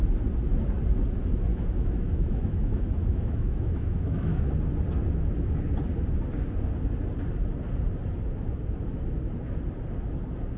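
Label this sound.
escalator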